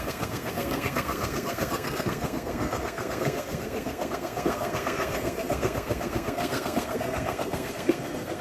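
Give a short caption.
Passenger train running at speed, heard from aboard a coach: a steady rumble with the wheels clattering over rail joints.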